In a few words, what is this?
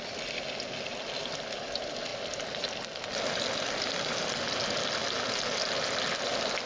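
frying fish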